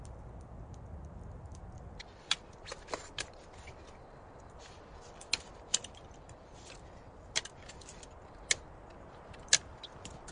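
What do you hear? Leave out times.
A campfire of sticks and twigs burning, a steady low rush of flame with constant light crackling and popping.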